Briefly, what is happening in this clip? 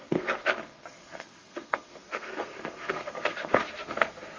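Cardboard box and polystyrene packing rustling, scraping and knocking as a boxed hi-fi unit is worked out of it by hand.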